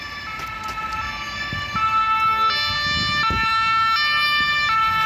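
German two-tone emergency siren (Martinshorn) on a Red Cross EMS command car, alternating between a low and a high note about every three-quarters of a second. It grows louder about one and a half seconds in as the vehicle comes closer.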